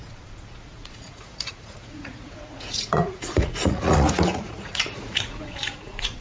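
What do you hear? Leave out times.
A person eating close to the microphone.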